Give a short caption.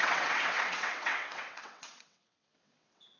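Audience applauding.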